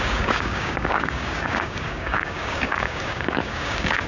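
Footsteps of a person walking on a snow-covered sidewalk, a steady pace of about two steps a second.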